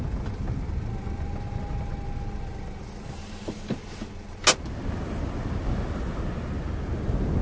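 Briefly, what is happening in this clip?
Low rumble of a Honda S660 rolling slowly, heard from inside the cabin.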